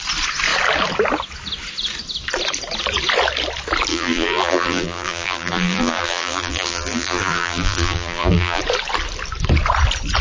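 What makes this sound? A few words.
kayak paddle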